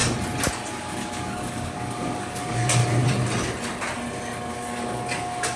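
Craftsman 139.53916D half-horsepower belt-drive garage door opener running, lowering the sectional door, with a steady motor hum and a few short clicks.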